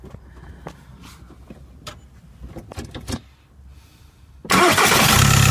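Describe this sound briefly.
A few light clicks and knocks.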